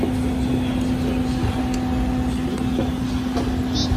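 Steady low background rumble with a constant droning hum, and one light click about three seconds in.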